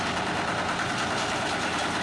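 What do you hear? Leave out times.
Lippel RAPTOR 900 wood chipper with a 318 HP diesel engine, running under load as it chips recycled pallet wood, giving a loud steady heavy engine drone over a grinding hiss.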